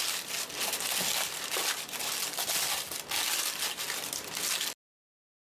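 Butter paper (parchment) crinkling and rustling as hands press and fold it into a round cake pan, with many small crackles; it cuts off abruptly about five seconds in.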